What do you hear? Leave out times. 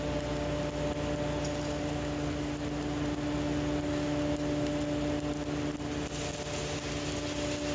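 Stick-welding arc from a 1/8-inch 308 stainless electrode at 127 amps crackling and hissing steadily as a vertical-up bead is run, over a steady machine hum.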